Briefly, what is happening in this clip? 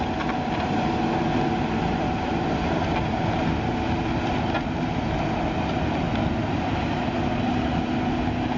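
John Deere 850K crawler dozer's diesel engine running steadily under load as it pushes sand.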